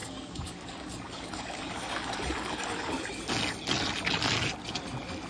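Pool water splashing and churning around a swimmer riding a Sublue twin-thruster underwater scooter near the surface, with a louder stretch of splashing a little past the middle.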